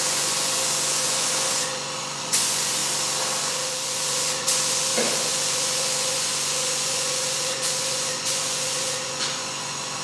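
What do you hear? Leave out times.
Gravity-feed compressed-air paint spray gun hissing as it sprays metal paint, in long stretches broken by brief gaps.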